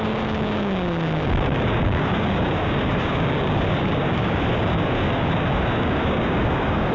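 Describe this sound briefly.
Onboard sound of an RC aerobatic plane's Axi brushless electric motor turning a 10x5 propeller.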